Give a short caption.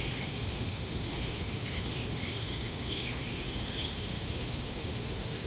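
Steady high-pitched insect chorus of crickets or similar insects.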